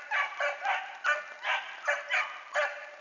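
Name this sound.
dog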